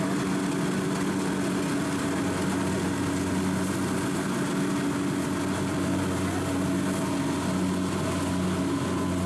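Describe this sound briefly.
Kubota DC-70 combine harvester's diesel engine running steadily under load as it works through a wet rice paddy, a constant even hum.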